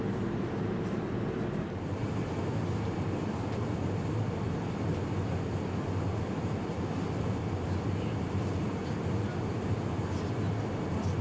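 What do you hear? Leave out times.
Steady loud rumble and hiss of a moving vehicle heard from inside.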